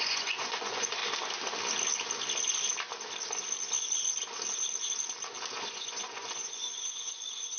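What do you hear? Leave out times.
Stainless steel whistling tea kettle coming to the boil, with water spitting from the spout.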